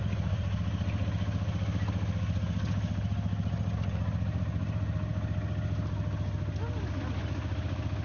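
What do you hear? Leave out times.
Open-sided cart driving along a rough dirt track.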